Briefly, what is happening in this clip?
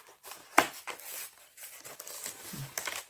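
A box and its packaging being opened and handled by hand: rustling and crinkling, with several sharp clicks and taps.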